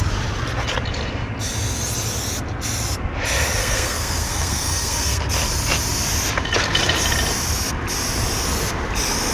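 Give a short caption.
Aerosol spray paint can hissing in repeated short bursts with brief breaks between them, over a steady rumble of street traffic.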